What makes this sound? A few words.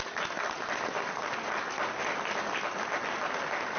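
audience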